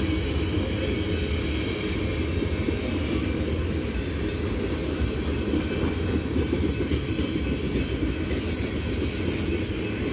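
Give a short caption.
Freight cars of a manifest train rolling past: a steady rumble and clatter of steel wheels on the rails, with occasional brief wheel squeals.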